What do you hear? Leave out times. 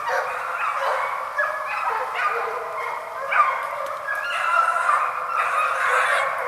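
A pack of deer hounds in full cry.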